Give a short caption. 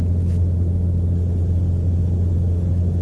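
Steady low drone of a Mooney M20C's four-cylinder Lycoming engine and propeller, heard inside the cabin. The aircraft is climbing with the throttle full in, and the drone stays even throughout.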